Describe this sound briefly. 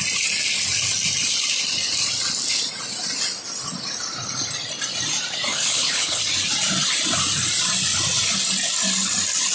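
Crushed stone pouring off the stacking conveyors of a running McCloskey screening plant onto stockpiles.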